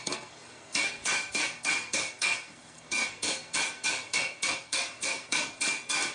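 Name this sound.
hammer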